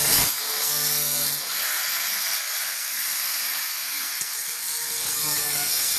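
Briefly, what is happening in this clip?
Electric angle grinder grinding away rusted, ragged steel along a Ford Transit's sill edge, with a steady harsh grinding hiss. The motor's whine dips in pitch as the disc is pressed into the metal and picks back up when it is eased off.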